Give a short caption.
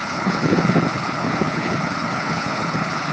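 Ropa Bunkermaus maize transfer loader running under load: its diesel engine and conveyors work steadily with a constant high whine over a heavy rumble while chopped maize is fed through.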